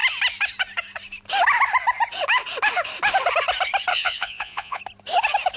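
High-pitched giggling laughter in quick rippling bursts, with two short breaks.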